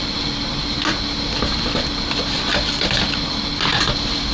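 Clicks and taps of a phone's cardboard box and plastic inner tray being handled. A sharp click about a second in is followed by scattered lighter clicks, with a cluster of them near the end.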